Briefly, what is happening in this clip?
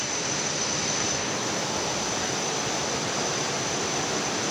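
Woodland ambience.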